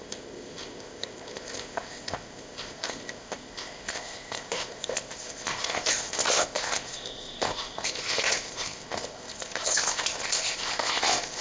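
Clear plastic shrink-wrap being cut with scissors and peeled off a small cardboard box, crinkling and tearing in irregular bursts that grow louder and busier about halfway through.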